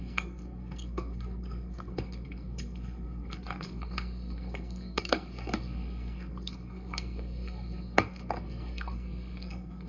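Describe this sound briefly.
A dog eating dry kibble from a stainless steel bowl, with irregular sharp crunches as it chews. A steady low hum runs underneath.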